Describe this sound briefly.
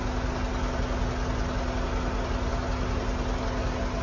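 Mitsubishi Canter truck's four-cylinder turbo-diesel engine idling steadily, heard inside the cab with the air conditioning blowing cold.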